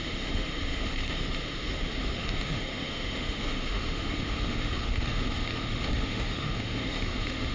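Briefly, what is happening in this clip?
Dirt bike engine running steadily at low revs as the bike rolls down a rough stony track, heard from on the bike, with many small rattles and knocks from the bike jolting over the stones.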